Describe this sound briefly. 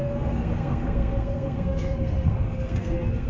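Seoul Subway Line 4 train running, heard from inside the passenger car: a steady low rumble with an electric whine that drifts slightly down in pitch.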